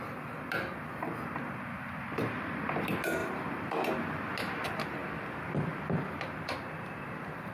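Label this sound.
hand tools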